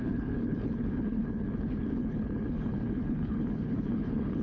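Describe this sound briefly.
Yamaha Viking side-by-side's single-cylinder engine running steadily under way, a low drone with a thin steady whine above it.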